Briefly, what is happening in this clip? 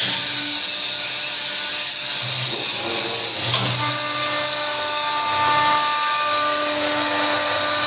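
CNC wood lathe's rotary cutter head cutting a turning wooden spindle.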